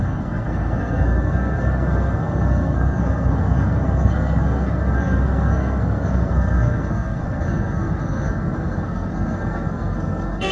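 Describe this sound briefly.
Diesel engines of a Tatra 815 dump truck and a Komatsu PW140 wheeled excavator running steadily as the truck drives up to the excavator.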